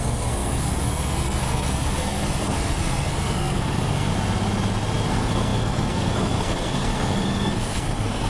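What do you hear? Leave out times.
Race truck's turbo-diesel engine heard from inside the cab, running hard at racing speed. The engine's pitch steps up and down with the driving, and a high whine glides up and falls away several times over it.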